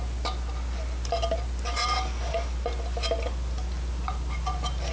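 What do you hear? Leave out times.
A silicone spatula scraping condensed soup out of a tin can into a ceramic slow-cooker crock.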